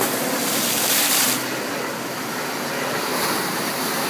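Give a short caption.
Surf washing onto a sandy beach, a steady rush of waves with a low engine hum underneath.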